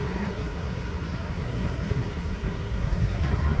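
Car engine and road noise heard from inside the cabin: a steady low rumble as the car pulls away through a toll gate onto the road.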